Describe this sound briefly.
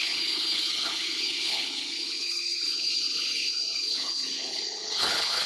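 Cordless drill running a wire wheel brush, scouring old felt and glue off the rim of a clothes dryer panel.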